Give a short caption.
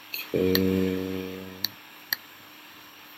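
A handful of sharp single computer clicks, spread out with near silence between them.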